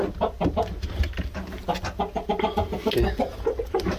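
Gamecock clucking: a steady run of short, low clucks, several a second.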